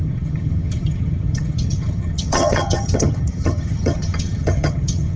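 Small wet clicks and crackles of a balut egg being handled and eaten, starting about halfway through, over a steady low hum.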